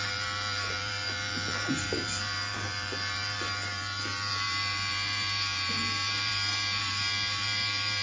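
Electric hair clippers running with a steady buzz as they cut short hair.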